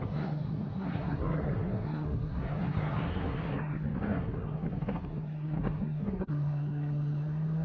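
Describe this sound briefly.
Jet ski engine running steadily at speed, heard from on board over wind and rushing water.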